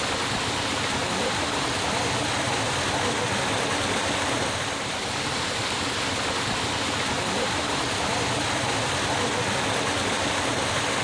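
Small waterfall pouring into a natural rock pool: a steady rush of falling water, dipping briefly about halfway through.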